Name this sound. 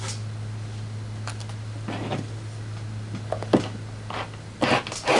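rotary cutter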